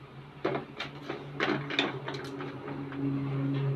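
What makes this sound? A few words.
wooden toys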